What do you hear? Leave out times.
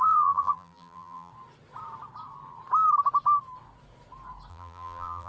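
Local-type zebra dove (perkutut lokal) singing.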